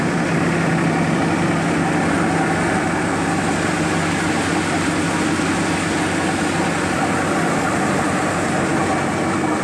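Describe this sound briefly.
Tractor-driven thresher threshing mustard, with the diesel tractor engine and the thresher drum and sieves running steadily under load.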